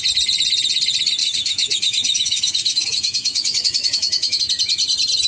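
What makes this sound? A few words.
lovebird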